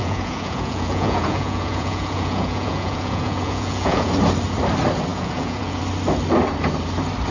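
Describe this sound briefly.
Komatsu PC450LC hydraulic excavator's diesel engine running steadily as its bucket digs into broken quarry rock, with repeated sharp knocks and clanks of stone against the steel bucket.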